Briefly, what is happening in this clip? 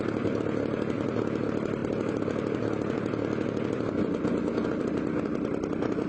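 RC model airplane's propeller engine running at a steady idle.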